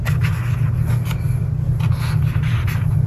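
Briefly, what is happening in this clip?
Several short rustles of paper: a sticker book's pages and a crinkled sheet of wax paper being handled and pressed, over a steady low hum.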